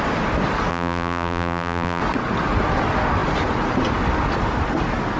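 Footsteps of someone walking on a wet boardwalk, over a steady rushing background noise, with one sharp click a little over two seconds in.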